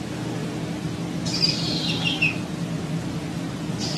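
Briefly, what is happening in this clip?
Kitten mewing faintly.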